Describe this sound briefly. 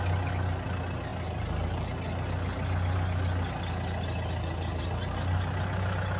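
Kubota M6040SU tractor's four-cylinder diesel engine running steadily as the tractor is driven, its low note holding throughout with small shifts in engine speed.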